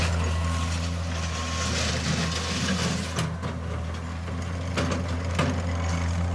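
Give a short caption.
Mustang MTL16 compact track loader's diesel engine running steadily with a deep hum. Its tracks crunch over gravel and the bucket scrapes into a gravel pile, giving scattered clicks and scrapes.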